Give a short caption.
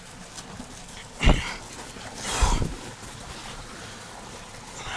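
Clothing and gear scraping and knocking against rock as a person crawls through a narrow gap between boulders, with three louder bumps.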